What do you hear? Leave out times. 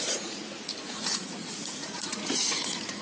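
Eating by hand: fingers mixing rice and fish curry on steel plates, with soft chewing and scattered small clicks and scrapes.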